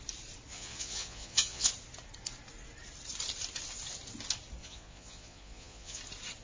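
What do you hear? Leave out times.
Dry bamboo sticks and straw rustling and clattering as they are pulled from a pile, with many sharp cracks and clicks.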